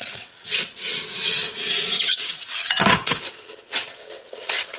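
Rotary cutter blade slicing through 1-inch styrofoam insulation board: squeaky, scraping cuts, with a sharp knock about three seconds in.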